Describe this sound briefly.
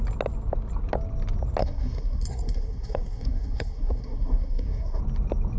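Car driving slowly over a rough gravel and dirt road, heard from inside the cabin: a steady low rumble with frequent, irregular clicks, knocks and rattles as the car jolts over the uneven surface.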